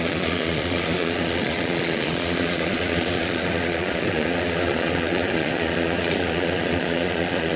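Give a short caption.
Jetboil gas canister stove.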